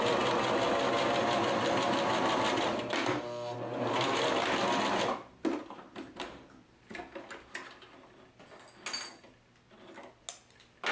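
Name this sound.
sewing machine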